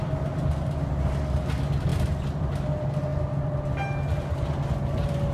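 Riding inside a New Flyer DE60LFR diesel-electric hybrid articulated bus: a steady low rumble from the engine and road, with a whine from the drive that slowly falls in pitch. A brief high tone sounds about three and a half seconds in.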